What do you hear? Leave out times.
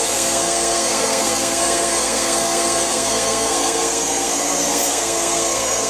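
Air compressor running with a loud hiss of compressed air being forced through a car's headlight washer hoses to push out the nozzles.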